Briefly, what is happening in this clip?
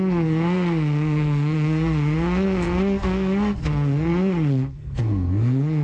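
1999 Subaru Forester's flat-four engine revving up and easing off over and over as it is driven off-road under load, its pitch rising and falling continuously.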